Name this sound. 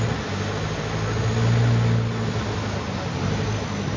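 boat engine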